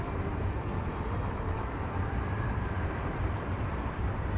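City street ambience: a steady low rumble of traffic under an even background hum.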